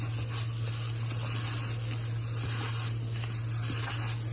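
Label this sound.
meat mixing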